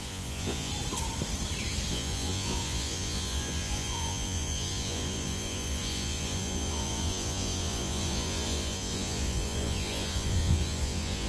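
Outdoor ambience: a steady high-pitched insect drone with a few faint, short bird chirps every second or two, over a low rumble.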